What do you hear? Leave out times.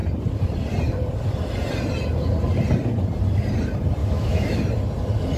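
CSX freight train's cars rolling past, wheels clicking over rail joints in a steady repeating rhythm over a low rumble, with some wheel squeal.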